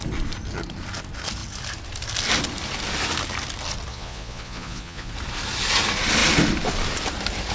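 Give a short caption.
Handling noise from fitting foam pipe insulation onto an air conditioner's copper line: dry leaves crackling and rustling under the hands, with scattered small clicks.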